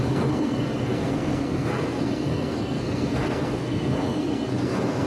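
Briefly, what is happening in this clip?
Roll-forming machine running as it presses a rib-type corrugated steel roofing sheet: a steady motor hum with metal rattling, scraping and occasional clanks as the sheet feeds out.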